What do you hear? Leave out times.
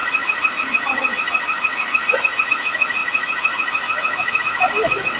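Security alarm sounding a rapid, continuous pulsing beep, several tones pulsing together.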